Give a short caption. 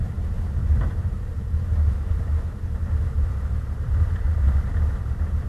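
Dodge Ram 2500's Cummins inline-six turbo-diesel running steadily while the truck pushes snow with a V-plow, a low rumble heard from inside the cab. A few sharp knocks cut through it.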